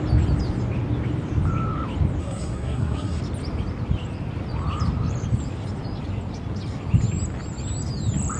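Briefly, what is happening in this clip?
Many small birds chirping and whistling, with a few longer arching calls, over a steady low rumble of outdoor background noise.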